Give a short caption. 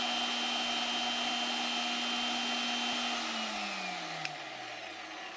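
AOCKE AX16RE magnetic drill press motor spinning a twist bit with no load.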